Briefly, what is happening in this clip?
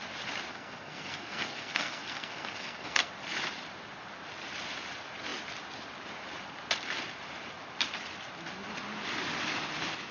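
Leafy fodder-tree branches rustling and swishing as they are pulled and gathered.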